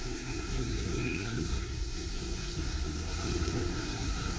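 CLRV streetcar running along the street: a steady low rumble.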